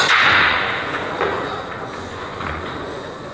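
Pool shot: the cue tip strikes the cue ball with a sharp crack about two-thirds of half a second in, followed by a quick second click and a ringing tail. About one and a half seconds in comes another, lighter click of a ball striking a ball or a cushion.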